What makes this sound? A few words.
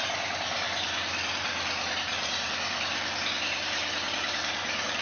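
motorcycle engine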